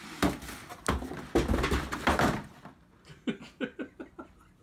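Cardboard shoebox being slid out of a shipping carton and set down on a table: several sharp knocks and scrapes of cardboard in the first two and a half seconds, then a run of short, quieter ticks.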